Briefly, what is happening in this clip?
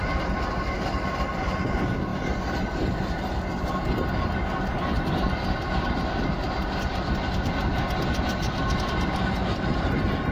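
Railway diesel engine running steadily, a continuous heavy drone that holds the same pitch throughout.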